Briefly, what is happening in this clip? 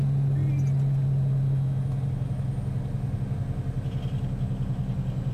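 Vehicle engine and road noise heard from inside the cab at highway speed, a steady low drone.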